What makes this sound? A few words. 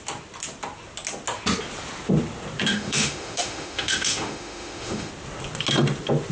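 drill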